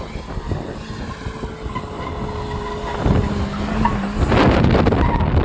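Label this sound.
car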